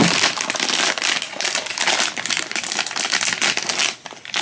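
Foil blind-box bag crinkling and crackling as hands tear it open, with a brief pause about four seconds in.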